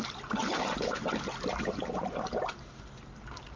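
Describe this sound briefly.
Water sloshing, splashing and gurgling around a scuba diver moving in the water beside a boat's stern.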